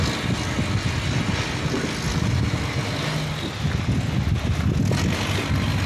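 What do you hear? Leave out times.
Steady machinery hum in an outdoor work yard.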